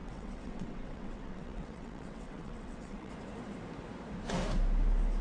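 Stylus writing on a tablet screen, faint taps and scratches over a steady low hum, with a brief louder rustle about four and a half seconds in.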